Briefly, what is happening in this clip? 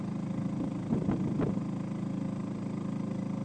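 A small boat's outboard motor running at a steady speed as the boat moves over choppy water, with a few louder rushes of wind noise on the microphone along the way.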